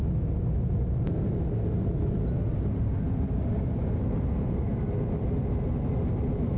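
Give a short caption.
Airliner cabin noise: the steady low rumble of jet engines and airflow, heard from inside the cabin.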